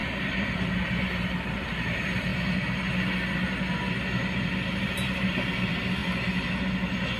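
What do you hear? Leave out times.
Kobelco hydraulic excavator's diesel engine running steadily under working load as the machine dumps, swings and digs.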